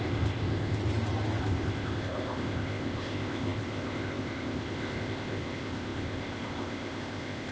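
Steady low mechanical hum with an even hiss over it, holding level without a break.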